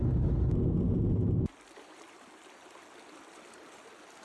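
Steady low rumble of a car driving, heard inside the cabin, that cuts off suddenly about one and a half seconds in. After the cut comes a faint, even rush of a shallow river running over stones.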